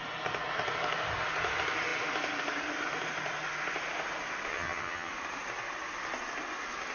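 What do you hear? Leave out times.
N gauge model train running across the layout.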